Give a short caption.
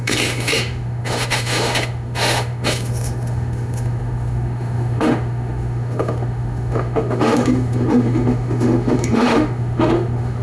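Small metal clicks, rattles and rubbing as the folding steel pot-support arms of an AOTU compact canister camping stove are handled and swung open.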